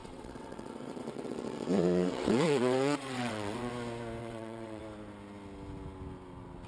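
Yamaha YZ125 two-stroke dirt bike engine revving hard, its pitch climbing to a loudest stretch of quick revs about two and a half seconds in. The pitch and level then fall away steadily as it moves off, and the sound cuts off suddenly near the end.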